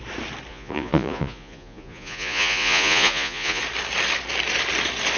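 Plastic packaging and bubble wrap crinkling as they are handled, with a few light knocks at first and steady, louder crinkling from about halfway through.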